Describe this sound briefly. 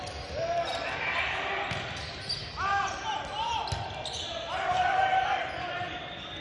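Indoor volleyball rally in a large echoing gym: the ball struck with sharp smacks on serves, sets and hits, sneakers squeaking on the hardwood court, and players and spectators shouting and calling throughout.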